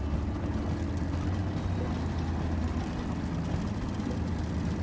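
Suzuki DT-40 two-stroke outboard running steadily at low harbor speed, a low even engine hum.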